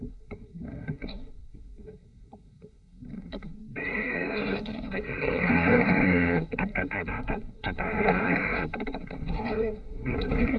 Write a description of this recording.
another contact microphone recording of the singing tree